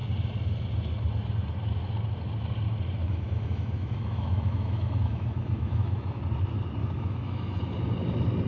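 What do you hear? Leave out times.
BNSF double-stack intermodal train's well cars rolling past, a steady low rumble of steel wheels on the rails.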